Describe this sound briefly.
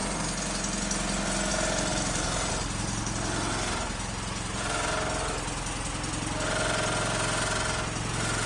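Land Rover Series III fire engine's engine idling steadily.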